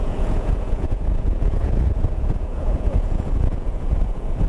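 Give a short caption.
Motorcycle riding along a road.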